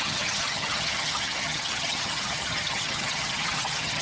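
Small backyard rock waterfall running, a steady trickle and splash of falling water.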